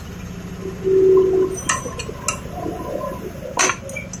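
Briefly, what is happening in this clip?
Scattered light metallic clicks and ticks from a keyed drill chuck being tightened around a thread tap with its chuck key and turned by hand.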